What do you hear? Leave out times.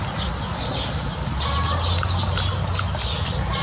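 Many birds chirping and calling in a steady chorus.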